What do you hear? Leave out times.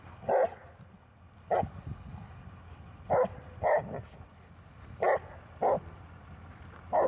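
A dog barking in play during a chase: seven short barks at uneven intervals, some coming in quick pairs.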